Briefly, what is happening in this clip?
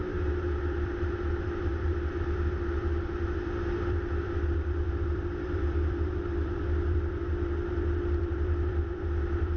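Gyroplane engine and propeller running steadily in flight, heard from onboard, under a heavy low rumble of wind on the microphone.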